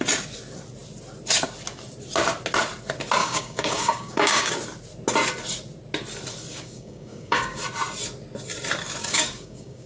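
Stainless steel mixing bowl knocking and scraping against the countertop in irregular clatters as sticky dough is tipped out of it onto flour. The knocks come thickest and loudest about halfway through and stop shortly before the end.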